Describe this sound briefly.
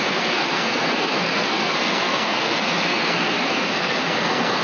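Steady, loud rushing noise of factory machinery running around a multi-layer press veneer dryer, with a faint high whine over it.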